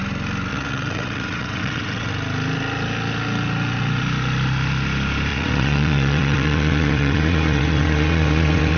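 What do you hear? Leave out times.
Hidea 5 hp outboard motor throttled up.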